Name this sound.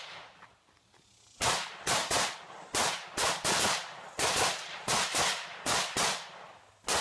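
gunshots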